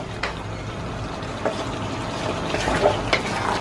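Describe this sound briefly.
Wooden spatula stirring and scraping diced pork and vegetables in a metal wok, with many short scrapes and knocks against the pan over a low sizzle of the cooking food.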